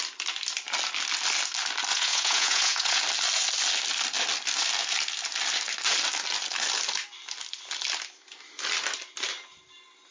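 Metallised plastic snack wrapper crinkling as it is handled and pulled open by hand. The crinkling runs for about seven seconds, then comes in two shorter bursts as the small plastic bag inside is handled.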